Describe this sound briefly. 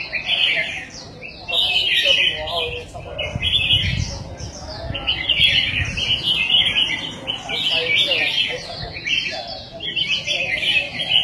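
Caged red-whiskered bulbuls singing.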